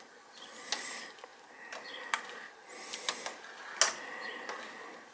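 Metal spoon stirring split pea soup in a slow cooker's crock, scraping around the pot with a few sharp clinks against its side. The loudest clink comes about four seconds in.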